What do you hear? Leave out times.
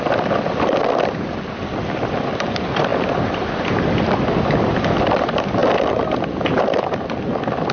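Wind rushing over the microphone of a bicycle-mounted action camera while cycling at about 20–24 km/h: a steady rushing noise that dips and swells, with a few faint clicks and rattles.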